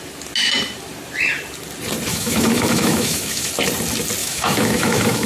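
Crumbled Tuscan sausage sizzling in oil in an aluminium pot, with garlic just added, while a plastic spatula stirs and scrapes the pot. A brief sharp clatter comes under half a second in, and the sizzling grows louder about one and a half seconds in.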